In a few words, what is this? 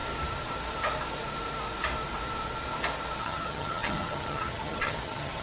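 clock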